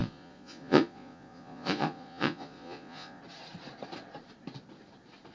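A cardboard mini-helmet box being opened by hand: a handful of sharp taps and knocks as the flaps are worked open, the loudest about a second in, followed by quieter cardboard rustling.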